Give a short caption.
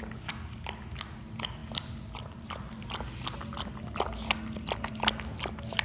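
Labrador puppy eating milky food from a steel bowl.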